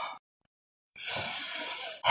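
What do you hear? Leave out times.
A man breathing hard through his mouth against the burn of very spicy chicken wings: short breaths, a long hissing exhale.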